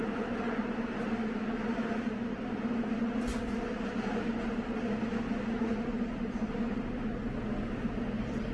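Seoul subway train running: a steady rumble with a low, even hum.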